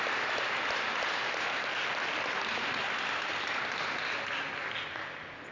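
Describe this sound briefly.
Audience applauding.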